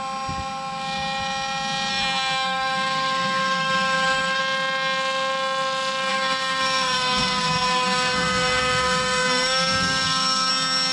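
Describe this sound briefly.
Paramotor engine and propeller droning steadily in flight.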